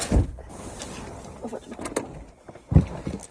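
Bedding and pillows rustling as people climb out of bed in a camper van, with two dull thumps, one about half a second in and a louder one near the end.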